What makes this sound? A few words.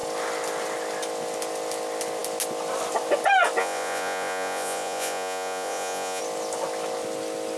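animal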